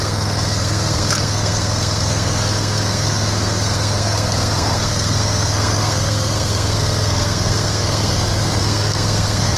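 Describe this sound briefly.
1930 BSA 770 cc V-twin motorcycle engine running steadily at cruising speed on the road.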